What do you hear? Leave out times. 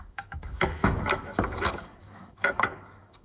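Clicks, knocks and rattles of an opened Makita 18V cordless circular saw's plastic housing, trigger switch and wiring being handled.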